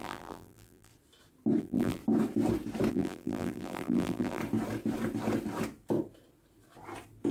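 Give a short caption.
Wooden spoon stirring and beating thick cornmeal cake batter in a large bowl: irregular strokes, with the spoon knocking and scraping against the bowl.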